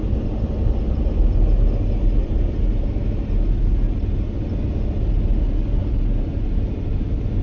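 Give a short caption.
Steady low rumble of a moving vehicle, its road and engine noise even throughout.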